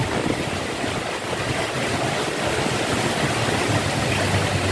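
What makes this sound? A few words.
rain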